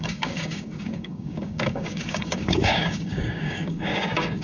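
Hands working a stubborn plastic retaining clip on a pipe in a pickup's engine bay: scattered light clicks and knocks of plastic and metal, a few more of them in the second half.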